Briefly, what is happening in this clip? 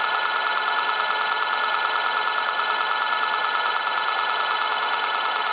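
Crystalyte hub motor spinning free on the bench with an electric whine.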